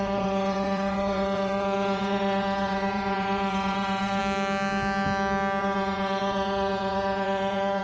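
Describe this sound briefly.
Ship's horn sounding one long, unbroken low blast on a single steady note.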